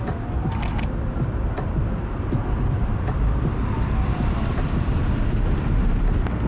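Steady low rumble of city traffic, with a few sharp clicks about a second in.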